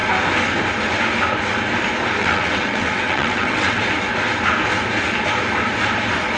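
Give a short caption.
Large workshop lathe turning a tamarind-wood log, running with a steady mechanical rattle.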